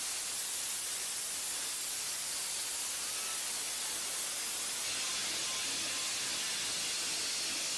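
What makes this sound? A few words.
noise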